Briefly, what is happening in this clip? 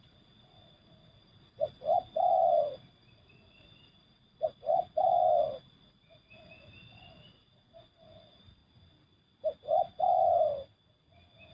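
Spotted dove (terkukur) cooing: a phrase of a few coos.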